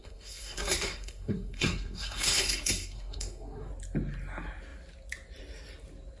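Close-miked eating sounds: a few short wet slurps and mouth noises, with light clicks of steel dishes.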